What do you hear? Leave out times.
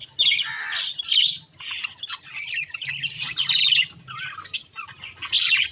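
A flock of caged Java sparrows, white and grey, chirping and twittering in short, rapid notes almost without pause.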